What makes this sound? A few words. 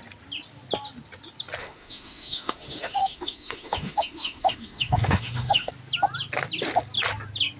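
chicken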